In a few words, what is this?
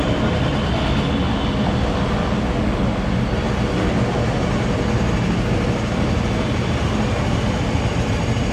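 helicopter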